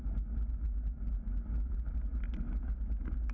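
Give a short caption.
Steady wind rumble and tyre noise on a moving bicycle's camera microphone while riding.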